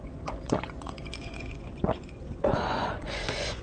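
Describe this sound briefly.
Sips of iced cola from a glass and swallowing, broken by several sharp breaths out through the mouth from the burn of ghost pepper chilli.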